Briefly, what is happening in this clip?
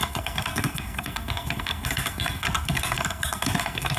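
Fast continuous typing on a Keeb.io Levinson split ortholinear mechanical keyboard fitted with lubed Gateron Yellow linear switches, an aluminium plate and GMK keycaps. It makes a dense clatter of key strokes, broken by a few short pauses.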